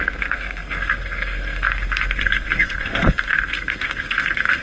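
Underwater reef ambience heard through the camera: a dense, steady crackle of small clicks, with one short falling sweep about three seconds in.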